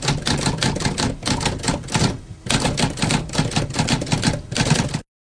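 Typewriter typing: a quick run of key strikes with a short pause about halfway through, stopping a little after five seconds in.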